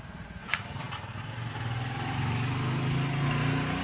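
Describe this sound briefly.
A motor vehicle passing.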